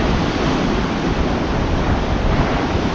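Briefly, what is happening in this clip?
Sea surf washing steadily, with wind blowing across the microphone and buffeting it.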